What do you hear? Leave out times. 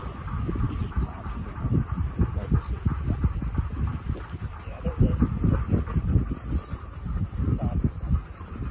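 Wind buffeting the microphone in gusts.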